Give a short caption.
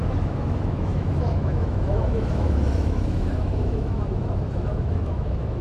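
Busy city street ambience: a steady low rumble of traffic, with passersby's voices heard now and then.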